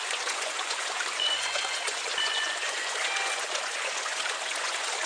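A steady, even hiss of rushing noise, with a few faint, short, high held tones about one to three seconds in.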